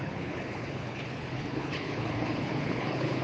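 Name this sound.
background noise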